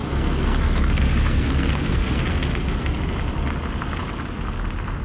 Sound effects > Vehicles
vw caddy
Sound of a combustion engine car passing, captured in a parking lot in Hervanta in December. Captured with the built-in microphone of the OnePlus Nord 4.